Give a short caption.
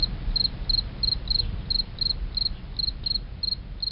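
Cricket chirping.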